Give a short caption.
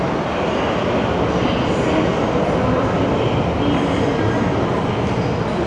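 MTR M-Train electric multiple unit running into an underground station behind platform screen doors.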